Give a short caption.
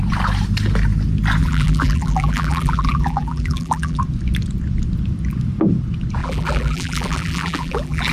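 Water sloshing and splashing as a woven bamboo fishing basket is handled and dipped in shallow floodwater, with a few sudden louder splashes.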